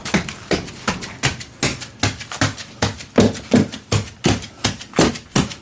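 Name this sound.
hoe on mortar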